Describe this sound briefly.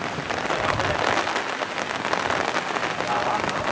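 Steady rain falling on a fabric umbrella overhead, a dense, even spatter of drops.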